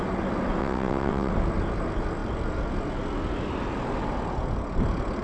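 Wind rushing and buffeting against the microphone of a moving electric bike on pavement, with a low thump about five seconds in.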